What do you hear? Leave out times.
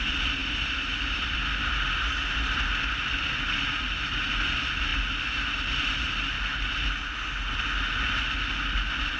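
A touring motorcycle riding at a steady speed: a constant wind rush over the onboard camera's microphone mixed with the engine running. The loudness barely changes.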